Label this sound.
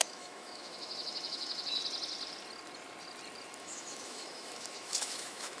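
outdoor ambience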